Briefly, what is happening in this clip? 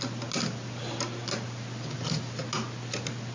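Small hard-plastic action-figure accessories clicking and tapping as a thin plastic staff is pushed into a plastic shield: scattered light clicks.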